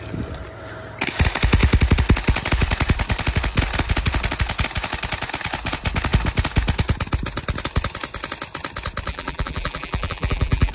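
Homemade airsoft BB marker, built as a replica of a paintball marker, firing a long, rapid, even string of shots. The shots start about half a second in and stop sharply near the end.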